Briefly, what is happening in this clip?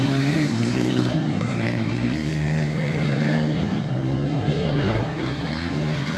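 Several motocross bikes racing together, their engine notes overlapping and repeatedly rising and dropping back as the riders accelerate and ease off.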